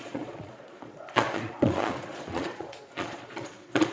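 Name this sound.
knocks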